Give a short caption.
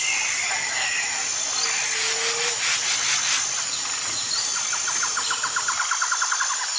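Outdoor nature ambience: a steady, high, evenly pulsing insect trill runs throughout, with birds chirping here and there. A rapidly pulsing call in a lower register comes and goes several times.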